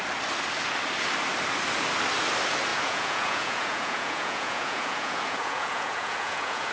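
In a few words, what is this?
floodwater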